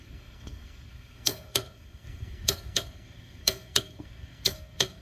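Click-type torque wrench clicking on a wheel's lug nuts as each reaches its set torque, a 103 spec. Sharp clicks in pairs a quarter second apart come about once a second, four pairs in all, starting about one and a half seconds in.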